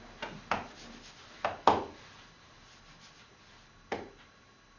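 Two people hugging: a few short, soft rustles and taps of clothing and hands on backs, most in the first two seconds and one more about four seconds in, with quiet room tone between them.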